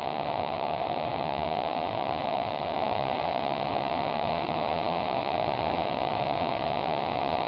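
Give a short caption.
Kawasaki–CRRC CT251 metro train running at speed through a tunnel, heard from inside the leading car: a steady rushing noise of wheels on rail and air.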